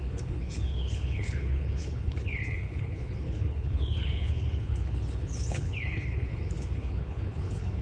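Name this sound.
bird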